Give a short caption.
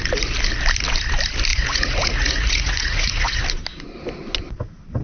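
Spinning reel under load from a hooked fish, giving two long runs of fast, even ticking with scattered sharp clicks and knocks between them.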